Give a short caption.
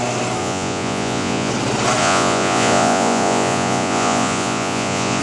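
Electric straw kneading machine (Duoluo 9ZR-4.8) running at full speed, shredding dry crop stalks fed in by hand, with a steady mechanical din and a rushing of chopped straw blown out.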